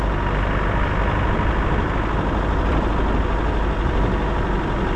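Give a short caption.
A car's engine running steadily while it drives slowly along a rough track, with a continuous low rumble and a faint steady high whine.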